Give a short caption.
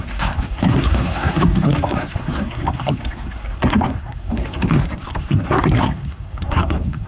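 Water slapping and lapping against the hull of a small anchored boat, with irregular knocks, over wind rumbling on the microphone.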